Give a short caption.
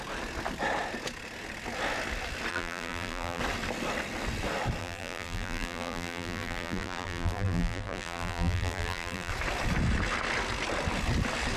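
Lapierre 27.5-inch mountain bike ridden along a dirt and rock trail: tyre noise and the bike knocking and rattling over bumps, under an uneven low rumble.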